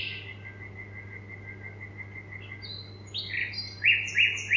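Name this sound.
songbird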